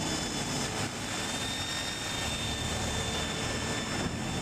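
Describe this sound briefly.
Electric RC model helicopter (a Shuttle) in flight: the steady high whine of its electric motor and gears over the whir of the rotor blades.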